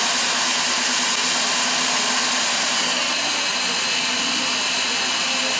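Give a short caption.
Bosch 850 W spade-handle drill running without a break, its bit boring through a metal plate: a steady, loud motor whine.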